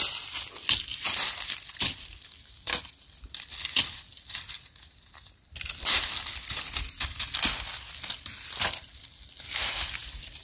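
Dry fallen leaves crunching and rustling underfoot and under hand in short, irregular bursts, with a brief lull about halfway through.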